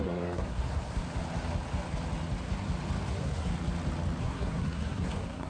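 Ventrac compact tractor's engine running under load as its brush-mower deck cuts through undergrowth, a dense, uneven low rumble. Under a second in, a steadier hum gives way to the rougher churn.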